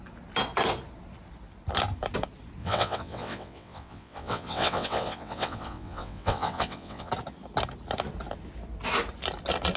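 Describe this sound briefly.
A series of irregular scraping and rubbing strokes on the steel exhaust bracket as its surface is cleaned so soapstone will mark it.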